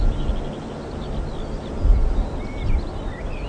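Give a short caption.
Gusts of wind buffeting the microphone, with small birds chirping in the background.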